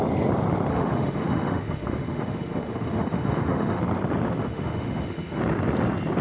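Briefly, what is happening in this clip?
Motorcycle riding along a town street: steady engine and wind noise.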